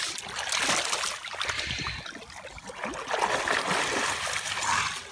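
Water splashing and sloshing as a dog swims and wades through shallow lake water, dragging a large driftwood log in her mouth, with a few sharper splashes.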